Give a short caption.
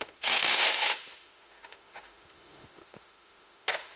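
Cordless Milwaukee Fuel power tool driving suspension bolts on a snowmobile in short bursts.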